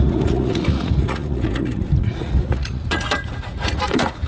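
Metal clanks and clinks of fuel hose couplings and valve fittings being handled, a few sharp knocks about three seconds in and again just after four seconds, over a steady low engine rumble.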